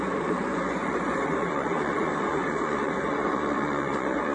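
Steady road and engine noise of a car driving, an even rumble with no distinct events.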